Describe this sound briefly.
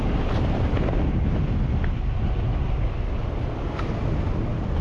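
Steady low wind rumble buffeting an action camera's microphone, over street traffic, with a few faint clicks.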